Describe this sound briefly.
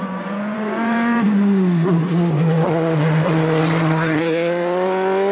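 Dallara F305 Formula 3 single-seater's engine at full throttle. The note climbs through the gears.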